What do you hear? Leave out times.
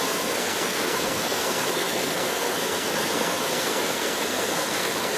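Rushing water of a rocky stream running over boulders and a small waterfall spilling into a pool, as a steady, even rushing noise.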